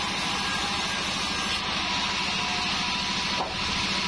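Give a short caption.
Large sawmill band saw running steadily while cutting a wooden slab: a constant hum under the hiss of the blade in the wood.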